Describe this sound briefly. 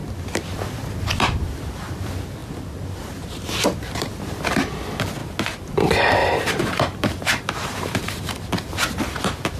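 Tarot cards being pulled from a fanned-out deck, laid down on a cloth and turned over: faint, scattered clicks and taps of card stock with a couple of brief soft slides.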